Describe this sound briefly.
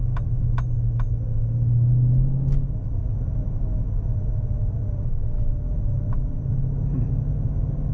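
Dodge Challenger's 392 HEMI V8, fitted with an aftermarket cam, running steadily as the car is driven.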